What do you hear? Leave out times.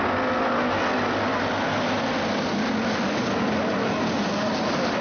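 A pack of IMCA Hobby Stock race cars racing on a dirt oval: many engines running hard at once in a steady, dense roar, with single engines' pitch rising and falling as they pass.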